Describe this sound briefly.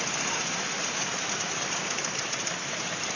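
Small two-stroke engines of several vintage Vespa scooters running as they ride past close by.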